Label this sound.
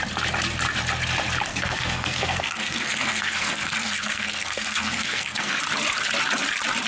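pouring water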